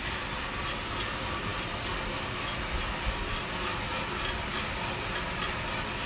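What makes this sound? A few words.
coffee roaster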